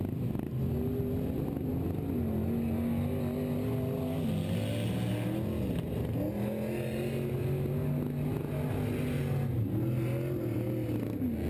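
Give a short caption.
Motor vehicle engines running with a steady, rough rumble.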